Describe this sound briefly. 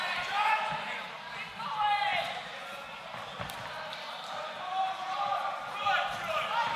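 Boxing bout crowd and corners shouting over one another without a break, with repeated dull thuds of gloved punches landing and feet on the ring canvas.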